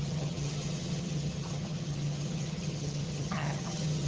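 A steady low drone in the kitchen with a faint sizzle from shrimp and vegetables frying in the wok, and one brief knock about three and a half seconds in.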